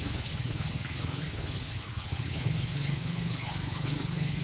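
Outdoor ambience among trees: a steady low rumble, with scattered faint, short high chirps and one brief high note that falls in pitch a little past halfway.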